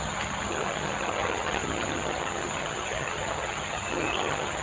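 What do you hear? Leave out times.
Steady rush of a swollen, muddy river flowing past.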